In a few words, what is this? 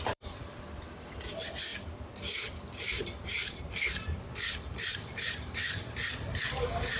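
julienne peeler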